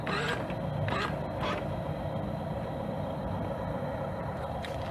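Small electric drive motor and gearing of an RC dump truck running steadily as it drives back and forth with its bed raised. Three short rasping squawks stand out in the first two seconds.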